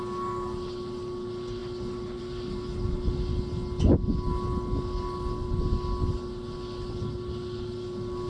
hills north of Lompoc, California, United States - PXP Purisima 71
Oil derrick in operation.